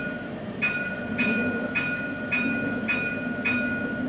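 Tram running along street track, heard from the driver's cab as a steady low rumble. Over it, a sharp click with a short high ding repeats about twice a second, together with a steady high tone that stops shortly before the end.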